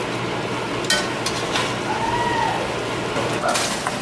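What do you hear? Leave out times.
Chicken thighs sizzling steadily as they brown in an enameled Dutch oven, with metal tongs clicking against the pot as the pieces are turned.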